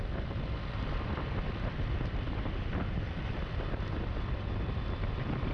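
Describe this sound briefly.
Steady noise of riding a bike along a busy highway among motorcycles and trucks: a constant low hum under wind buffeting the microphone.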